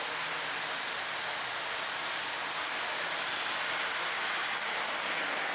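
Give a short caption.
O-gauge model train, a Lionel GE U36C diesel pulling metal-wheeled coal hoppers around a loop of three-rail track, running with a steady rolling hiss of wheels on rails. The sound swells each time the cars pass close by.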